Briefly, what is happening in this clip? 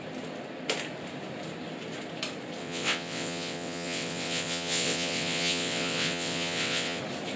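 Thin protective plastic film being peeled and handled on a monitor stand: a few sharp clicks and snaps.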